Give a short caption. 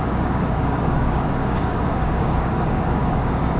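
Inside an Isuzu Erga Mio (LR234N2) city bus under way: its inline-six diesel engine and road noise run steadily.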